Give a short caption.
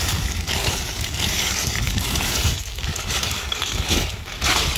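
Loose scree crunching and clattering under hiking boots on a steep descent, with small stones sliding and chinking against each other in a continuous rush of clicks.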